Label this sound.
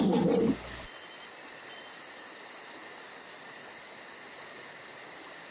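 gorilla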